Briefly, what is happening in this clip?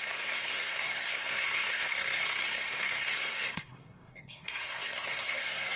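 Cordless drill running at speed, spinning a small part against a sandpaper disc to sand it down to size, with a steady abrasive hiss.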